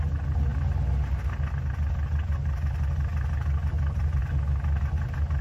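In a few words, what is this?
car engine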